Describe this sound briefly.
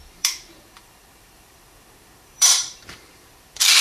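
A 1911 pistol's ambidextrous thumb safety and other controls clicking as the gun is gripped and worked: about a dozen sharp metallic clicks at irregular intervals, some in close pairs. The safety is being pushed on by the pressure of the hand in a high grip.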